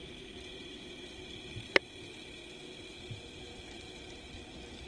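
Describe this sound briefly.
Underwater sound picked up by a camera held on a pole.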